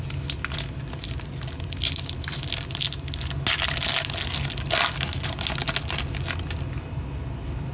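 Foil wrapper of a football trading-card pack being torn open and crinkled by hand: a dense run of crackles, loudest in the middle.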